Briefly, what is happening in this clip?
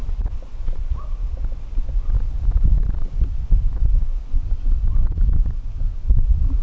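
Wind buffeting the camera microphone: a loud, uneven low rumble that rises and falls throughout.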